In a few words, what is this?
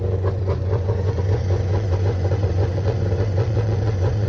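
snowmobile engine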